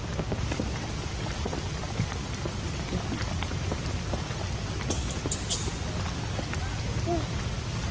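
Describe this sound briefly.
Steady rain falling on leaves and ground, an even hiss with a few sharp ticks scattered through it.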